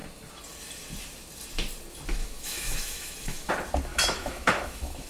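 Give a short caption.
Metal utensil knocking and clinking against a stainless steel saucepan of noodles in broth: about half a dozen separate knocks.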